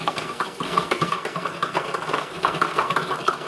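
Vegetables and freshly added coconut milk sizzling and crackling in a hot non-stick frying pan, over a steady hum.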